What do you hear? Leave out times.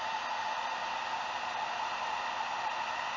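Hand-held hair dryer running steadily on high, blowing hot air to dry and heat-set freshly airbrushed paint on a crankbait so the thin paint won't run. A constant rush of air carries a faint steady motor hum.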